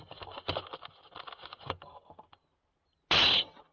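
A single loud rifle shot from an AR-15 about three seconds in, sharp and short. Before it come scattered faint clicks and crackles.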